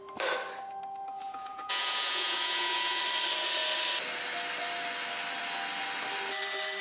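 A vacuum cleaner hose sucking up dust and debris from the floor of a wooden cabinet, switching on about one and a half seconds in with a steady rushing noise that drops in level partway through and rises again near the end. Before it starts there is a single sharp wooden knock.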